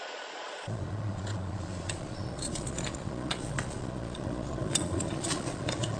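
Small sharp clicks and taps of plastic being handled as the oil filler cap and dipstick is fitted back into a moped engine's filler hole, over a low steady hum.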